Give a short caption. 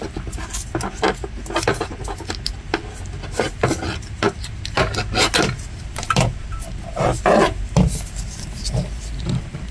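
Stripping the sheath off a length of 14-3 Romex (NM) cable by hand: scattered clicks, scrapes and rustles as the plastic jacket is slit and peeled back from the copper conductors.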